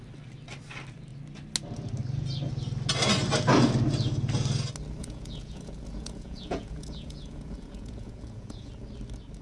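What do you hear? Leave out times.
Twigs and split branches crackling and snapping as a wood fire catches in a stone oven, with sticks being pushed into place.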